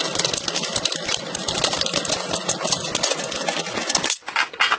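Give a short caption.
U.S. Army pocket can opener (P-38) cutting open the lid of a tin ration can: rapid, continuous clicking as the blade is rocked around the rim.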